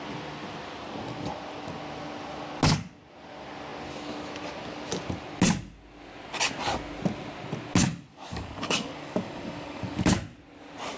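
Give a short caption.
Bostitch pneumatic coil siding nailer driving 2.5-inch ring-shank nails into plywood paneling.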